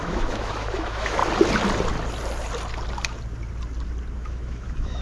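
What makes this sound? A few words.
stream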